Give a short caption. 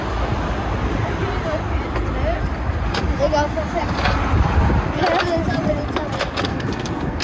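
City street traffic rumbling steadily, with snatches of voices now and then.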